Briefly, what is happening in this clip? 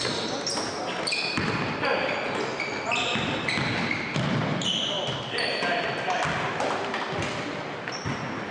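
Basketball dribbled on a hardwood gym floor during play, with sneakers squeaking and indistinct shouts from players, all echoing in a large hall.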